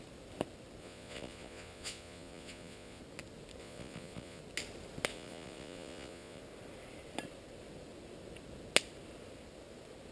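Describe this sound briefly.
Small wood campfire crackling faintly, with scattered sharp pops through the whole stretch, muffled through a waterproof action-camera housing.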